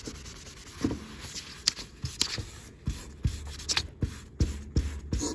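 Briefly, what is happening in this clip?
Graphite pencil shading on paper.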